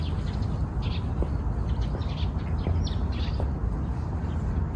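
Small birds chirping, short high calls scattered throughout, over a low steady rumble.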